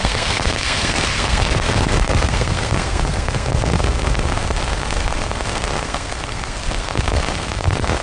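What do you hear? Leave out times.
Heavy rain falling steadily, with many irregular sharp taps of drops landing close by.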